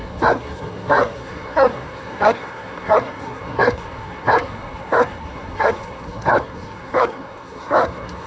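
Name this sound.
dog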